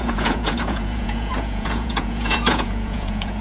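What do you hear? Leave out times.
Hydraulic excavator digging: its diesel engine runs steadily under load while the hydraulics whine, rising and falling in pitch as the boom and bucket move. Sharp knocks from the bucket and linkage come at irregular moments throughout.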